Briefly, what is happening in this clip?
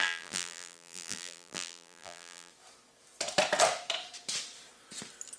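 Scattered knocks, clinks and rustles of tools and a steel trailer ramp being handled.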